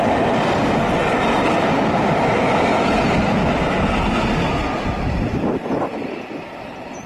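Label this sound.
diesel train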